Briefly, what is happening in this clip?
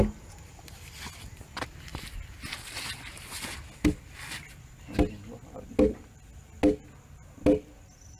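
Sharp wooden knocks as the butt of a stake mallet's new wooden handle is struck down against a log, seating the log mallet head onto the handle.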